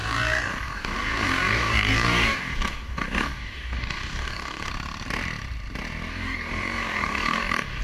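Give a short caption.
A 2018 Yamaha YZ450F's single-cylinder four-stroke engine revving up and down repeatedly while ridden, with wind buffeting a helmet-mounted camera.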